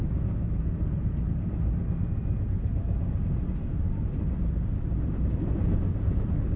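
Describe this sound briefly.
Running noise inside a JR West 223 series electric train's motor car (KuMoHa), set W17: a steady deep rumble of wheels on rail at speed. The set is reported to make an abnormal wheel-flat noise.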